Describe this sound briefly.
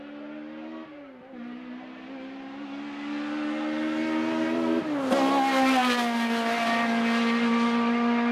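Toyota AE86 Corolla race car engine at full throttle through a corner.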